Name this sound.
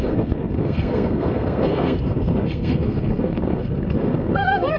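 wind noise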